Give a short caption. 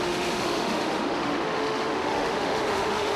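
Pavement late model race cars' V8 engines running at racing speed as a pack goes round the track: steady, dense engine noise with a faint engine note that wavers slightly.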